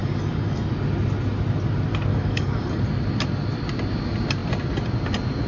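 A steady low rumble with light, irregular clicks of the metal latch plate and screwdriver being handled against the door.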